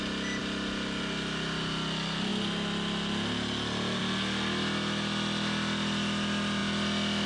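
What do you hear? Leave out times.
Firman W2000i inverter generator's engine running under the load of a 1500-watt space heater.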